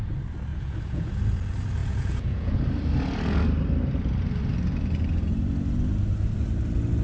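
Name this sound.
jeepney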